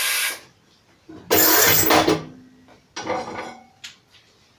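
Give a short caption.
Compressed air hissing steadily through a pneumatic shoe-sole press's air unit as its switch feeds pressure or vacuum to the diaphragm.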